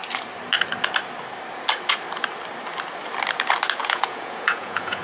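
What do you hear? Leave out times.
Small screwdriver tightening screws into a clear plastic robot-toy body: faint, irregular clicks and ticks as the screws turn and the plastic shell is handled.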